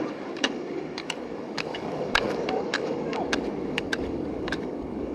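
Buttboard wheels rolling fast on asphalt: a steady rumble with frequent sharp clicks as the wheels run over cracks and bumps in the road. It is loudest right at the start, as a rider passes close by.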